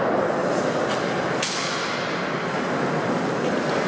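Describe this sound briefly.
Ice hockey game in an arena.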